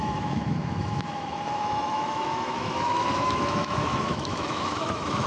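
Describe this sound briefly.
Sur-Ron X electric dirt bike's motor whining under way.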